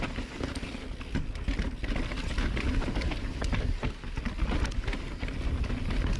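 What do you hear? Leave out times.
Mountain bike riding fast down a rough downhill trail: a constant clatter and rattle of tyres, chain and frame over rocks and roots, with wind rumbling on the microphone.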